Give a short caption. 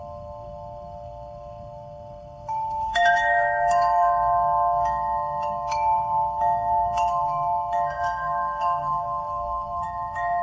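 Small chime bells ringing: sparse struck notes that hang and slowly fade.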